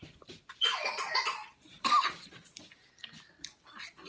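A person coughing from the heat of spicy Takis chips, with a longer rough cough about a second in and a sharp short one about two seconds in.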